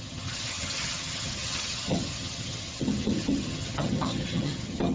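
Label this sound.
wok stir-fry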